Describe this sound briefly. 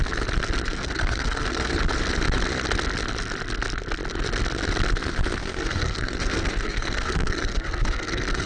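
Go-kart engine running under throttle, recorded by a camera mounted on the kart with heavy low rumble, its level swelling and easing continually.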